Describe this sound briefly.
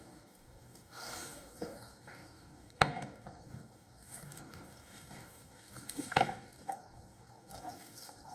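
Greased steel gear parts of a Hardinge Sjogren collet chuck being handled and fitted by hand: soft rubbing and small clicks.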